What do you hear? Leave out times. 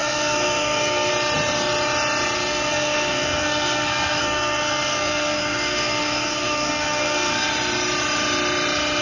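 Hydraulic power unit of a vertical scrap-cloth baling and bagging machine running with a steady hum.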